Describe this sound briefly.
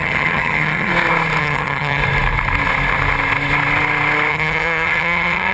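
BMW 2002 race car's four-cylinder engine at high revs, heard from inside the cockpit, loud and continuous.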